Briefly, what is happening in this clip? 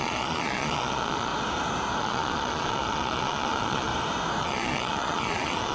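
Plumbing torch flame burning steadily with a continuous roaring hiss while it heats a brass fitting for soldering, the tone wavering slightly as the flame is moved over the fitting.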